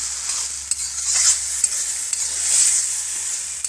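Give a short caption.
Moong dal, soybeans and spices sizzling in hot oil in a black iron kadai while a metal spatula stirs and scrapes through them.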